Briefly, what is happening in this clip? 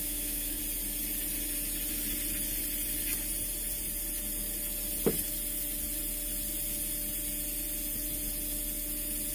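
A fishing boat's engine running steadily: a constant hum over a hiss.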